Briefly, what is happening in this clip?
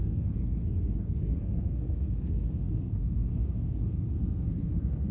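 Airliner cabin noise from a window seat during the descent to land: a steady, loud, low rumble of the jet engines and the airflow over the fuselage.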